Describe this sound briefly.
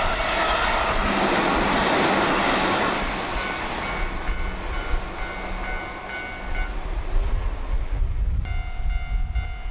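A Keihan 8000-series electric train approaching and running past close by.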